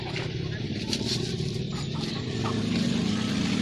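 A motor vehicle's engine running with a steady low hum that grows somewhat louder toward the end, with a few light clicks over it.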